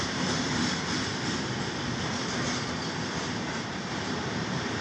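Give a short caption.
LHB passenger coaches of an express train running through a station at speed without stopping: a steady, loud noise of wheels on the rails.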